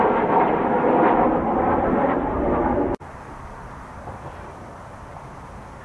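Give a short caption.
Kawasaki T-4 jet trainers in a three-ship formation flying past, their turbofan engines making loud, dense jet noise.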